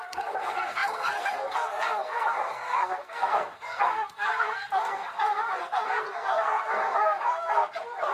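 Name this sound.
hound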